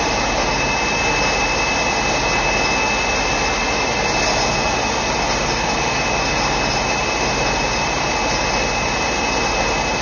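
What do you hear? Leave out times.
Homemade metal lathe running steadily under power, its motor and spindle giving an even noise with a steady high whine, while the tool takes a smooth cut without chatter.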